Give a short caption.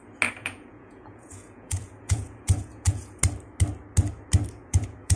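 Stone pestle pounding whole peppercorns, cumin and coriander seeds with garlic cloves in a stone mortar, crushing them coarsely. A few scattered strikes come first.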